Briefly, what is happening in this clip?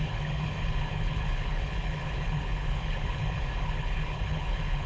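Fighter jet's engines and the rushing airflow heard from inside the cockpit: a loud, steady noise that does not change for the whole stretch.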